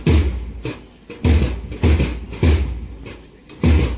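Marching bass drum beating steady march time, about one and a half to two heavy beats a second with now and then a weaker beat.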